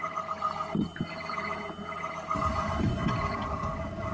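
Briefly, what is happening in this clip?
Katadyn PowerSurvivor 40E watermaker's electric pump running with a faint, steady hum, and a few soft knocks.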